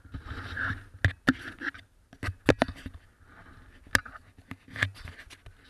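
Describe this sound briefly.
Handling noise of an action camera held in the hand: irregular knocks, clicks and rubbing on its case as it is moved around.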